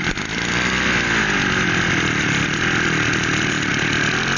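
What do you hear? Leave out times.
Kioritz 281 brush cutter's small two-stroke engine running at idle.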